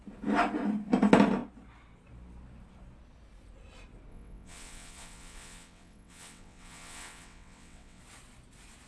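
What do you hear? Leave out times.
Kitchen handling sounds: a click.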